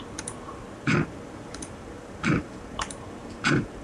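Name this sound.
computer mouse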